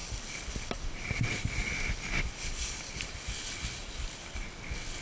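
Dry raffia grass on camo netting rustling as it is carried and handled, with low irregular handling rumble and two sharp clicks a little over half a second in, the second the louder.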